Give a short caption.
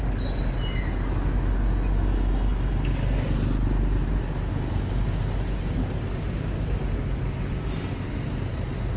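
Street traffic: cars, a truck and motor scooters passing, a steady mix of engines and tyres.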